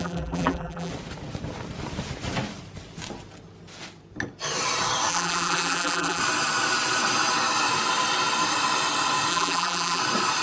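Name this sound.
water tap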